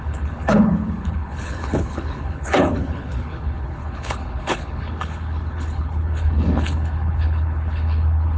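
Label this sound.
knocks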